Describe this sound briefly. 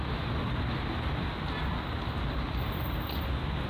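City street traffic noise, a steady rumble of passing cars.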